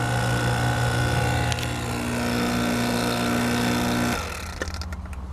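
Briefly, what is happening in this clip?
Vacuum pump running steadily, isolated behind the closed valve while the evacuated system holds its vacuum.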